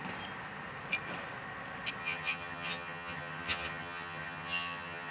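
Metal hand tools and bolts clinking as they are picked up and set down on a concrete floor: a run of sharp clinks with a short ring, the loudest about three seconds in, over a steady background hiss.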